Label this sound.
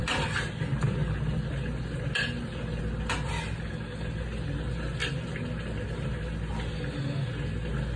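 kitchen utensils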